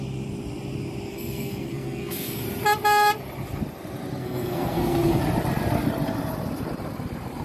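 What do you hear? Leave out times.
Scania truck approaching with its diesel engine running.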